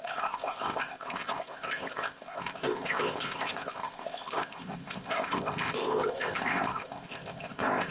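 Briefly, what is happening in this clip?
Chicken curry simmering in a metal pan, with a steady patter of small bubbles and pops. Several louder scrapes and knocks of a steel ladle against the pan come in the first two-thirds.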